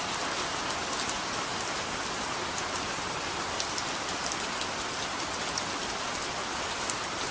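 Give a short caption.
Steady gentle rain: an even hiss with scattered sharp drop ticks.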